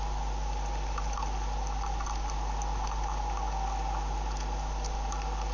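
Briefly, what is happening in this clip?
A beaver chewing and crunching feed kernels: faint, irregular small clicks and crunches over a steady electrical hum from the webcam's audio.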